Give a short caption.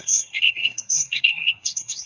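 Male blue flycatcher (tledekan) singing: a stream of varied, rapid whistled phrases and trills broken by short pauses, with sharp clicks between some phrases.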